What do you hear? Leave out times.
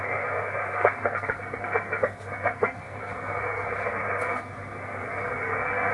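Shortwave transceiver receiving single-sideband: steady band hiss with snatches of garbled sideband voices and short clicks, all squeezed into a narrow telephone-like passband, as the tuning dial is turned across a crowded contest band.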